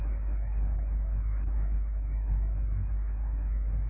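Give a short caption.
Steady rushing roar of air and dust blasting out of a desert blowhole, with a deep rumble underneath.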